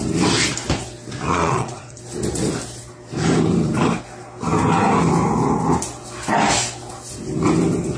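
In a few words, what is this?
dog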